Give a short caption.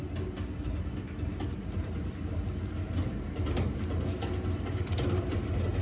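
WEIMA WL 6 single-shaft wood shredder running under load: a steady low drone from the drive, with the toothed rotor crunching and cracking scrap wood and offcuts into chips in irregular sharp cracks.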